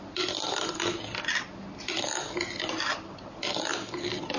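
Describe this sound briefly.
Metal spoon stirring a creamy mixture in a glass bowl, scraping and clinking against the glass in repeated strokes.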